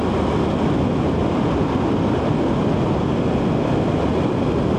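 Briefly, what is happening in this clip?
Motorcycle cruising at a steady speed, its engine droning evenly under wind rushing over the microphone.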